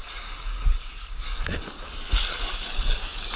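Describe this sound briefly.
Sea water splashing and lapping against a paddled surfboard on a gently rippled sea, with wind buffeting the microphone in irregular low thumps and a few sharp clicks.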